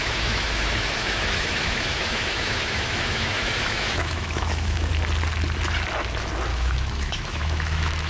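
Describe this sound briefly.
Lamb ribs sizzling in hot oil in a large cast-iron kazan, a steady frying hiss. A metal skimmer clinks and scrapes against the pot as the meat is stirred.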